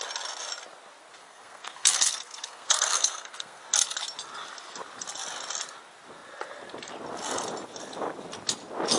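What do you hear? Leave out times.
Via ferrata lanyard carabiners clinking and sliding along a steel safety cable, with the scrape of a gloved hand on the cable: irregular metallic clicks and rasps.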